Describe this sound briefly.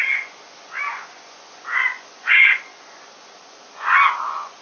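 Grey herons croaking.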